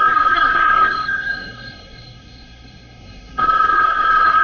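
Conventional rotary-dial desk telephone's bell ringing for an incoming call. One ring dies away about a second in, and the next ring starts sharply about three and a half seconds in.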